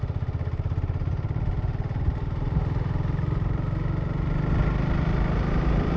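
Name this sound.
motorcycle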